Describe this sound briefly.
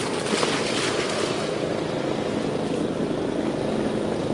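A motor engine hums steadily in the background.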